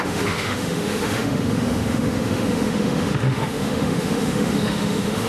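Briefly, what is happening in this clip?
Sizzling in a large aluminium cooking pot of fried onions and spice paste, with frequent short knocks and scrapes of a long-handled metal ladle stirring against the pot.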